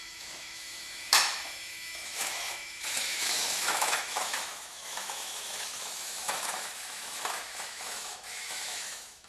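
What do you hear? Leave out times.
Hexbug BattleBots remote-control toy robots fighting in their plastic arena: small electric motors and gearboxes whir and buzz under a run of rattling plastic clicks and knocks.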